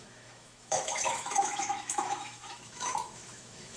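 Dark liquid poured from a cup into a glass tumbler, splashing and gurgling as the glass fills. It starts suddenly about a second in and stops shortly before the end.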